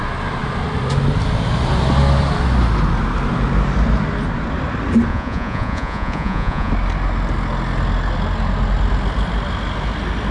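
Low steady road rumble of traffic and the ride's own motion, with a few faint clicks and one short sharp knock about five and a half seconds in.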